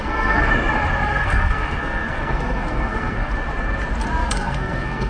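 City street ambience: a steady low rumble with several high, slightly wavering tones over it, and a sharp click about four and a half seconds in.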